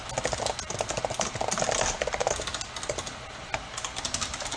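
Typing on a computer keyboard: a quick run of key clicks for about three seconds, then a few scattered keystrokes.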